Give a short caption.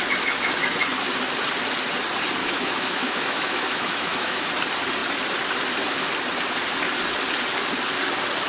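Stream water rushing steadily over rocks.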